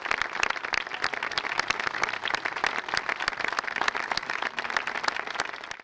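An audience applauding, many hands clapping steadily, cut off abruptly about five and a half seconds in.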